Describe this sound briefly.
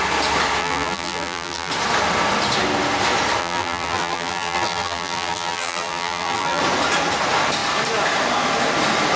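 Automatic food vacuum packaging machine running: a steady mechanical clatter with frequent sharp clicks and clacks from its moving parts.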